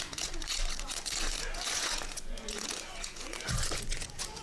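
Foil trading-card pack wrappers being torn open and crinkled by hand, faint, in a run of quick crackling rips with a soft thump near the end.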